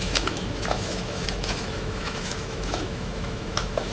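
Folded white paper crackling in the hands as a paper boat is pulled open into shape: a handful of short, crisp rustles and clicks over a faint steady hum.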